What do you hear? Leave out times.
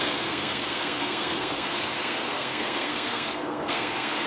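Gravity-feed air spray gun spraying db Skin sound-deadening coating.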